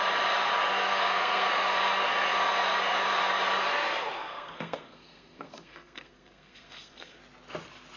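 Small handheld travel hair dryer blowing steadily with a faint low hum, switched off about halfway through and running down within half a second. Afterwards only a few faint light taps.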